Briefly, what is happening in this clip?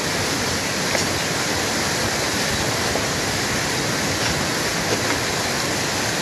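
Fast, turbulent mountain river rushing steadily over rocks.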